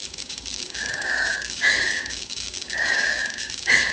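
A woman crying quietly: a run of four shaky breaths and sniffles, about one a second, starting about a second in.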